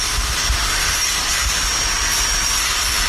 Distant Angle Grinder
A neighbour using an angle grinder for home renovations
garden, angle, hobby, site, construction, constructing, distant, grinder, building, drilling, tools, work, power, renovation, builder, tool, home